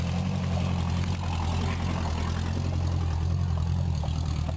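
Lifted off-road Subaru's flat-four engine running steadily at low revs, close by, as the car crawls over rocks.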